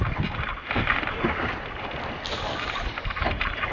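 Wind buffeting the microphone on a sailboat under way, with irregular low thumps of gusts and water against the hull.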